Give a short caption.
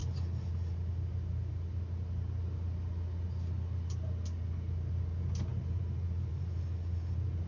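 Tower crane machinery running: a steady low hum that grows louder for stretches as the trolley travels along the jib, with scattered sharp clicks.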